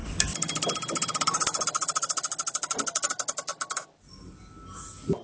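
A rapid, even run of mechanical clicks like a ratchet, more than ten a second, starting about half a second in and stopping abruptly about four seconds in, followed by a faint knock near the end.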